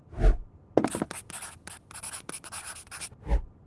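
Marker pen scratching across a whiteboard in a quick run of short strokes for about two seconds, with a dull thud just before and another near the end.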